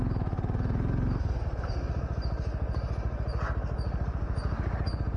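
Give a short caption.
Suzuki Gixxer SF 250's single-cylinder engine with an aftermarket slip-on exhaust, running steadily at low revs while the bike is ridden slowly.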